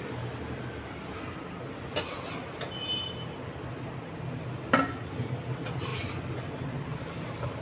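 A metal spoon clinks and scrapes against a pan and a steel pot while masala is spooned onto a layer of boiled rice. There are a few sharp clanks: one about one and a half seconds in, a short ringing one about two and a half seconds in, and the loudest about four and a half seconds in. A steady low hum runs underneath.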